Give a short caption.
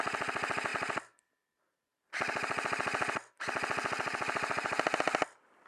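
Airsoft rifle firing on full auto: four long bursts of very rapid, even shots.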